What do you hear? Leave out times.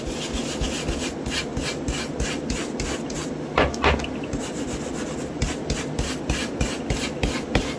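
Round foam ink-blending tool dabbing ink through a plastic stencil onto paper.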